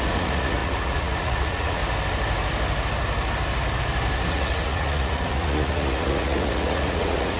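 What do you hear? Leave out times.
Scania G-series diesel tractor unit's engine idling steadily, a constant low running sound with a faint steady whine above it.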